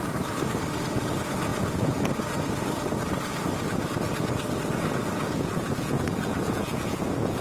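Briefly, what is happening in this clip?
Diesel-hauled passenger train with ICF coaches running steadily at speed, heard from the open side of a moving coach: a continuous rumble of wheels on rail with rushing wind noise.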